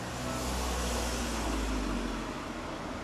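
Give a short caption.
A car driving by close on a narrow street.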